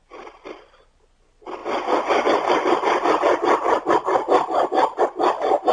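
A hand tool worked back and forth across wood in quick, even strokes, about five a second. A brief scrape comes first, and the main run starts a little under one and a half seconds in and lasts about four seconds.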